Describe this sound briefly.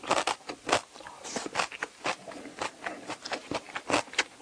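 Close-miked crunchy chewing of kkakdugi, cubed radish kimchi.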